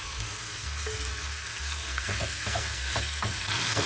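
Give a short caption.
Chicken pieces sizzling as they fry in a pan, with a wooden spatula now and then knocking and scraping as they are turned.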